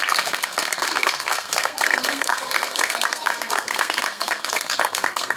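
Audience applauding, many hands clapping together, the clapping dying away at the end.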